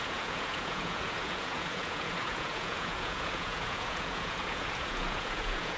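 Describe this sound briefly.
Small forest stream splashing steadily over rocks in a little cascade.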